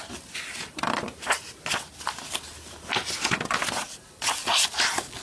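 Paper pages of a picture book being handled and turned by hand: irregular rustling and crackling in short spurts, with a sharp click a little after three seconds in.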